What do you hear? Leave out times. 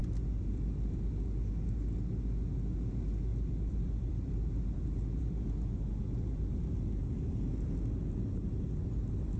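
Steady low rumble of engine and airflow noise inside a Boeing 737 cabin, heard from a window seat on the approach to landing.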